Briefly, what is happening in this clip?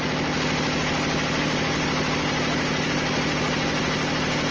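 Band sawmill running steadily, a constant machine hum with no change in pitch or level.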